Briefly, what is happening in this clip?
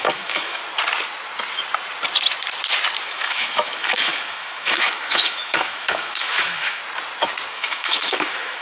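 Dry sticks and twigs knocking and clattering against each other as they are handled and laid in a pile, a scatter of irregular sharp wooden clicks.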